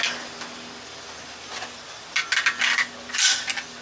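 Desert Eagle .50 AE pistol being loaded: a few short metallic clicks about two and a half seconds in, then one loud metallic clack about a second later as a round is chambered.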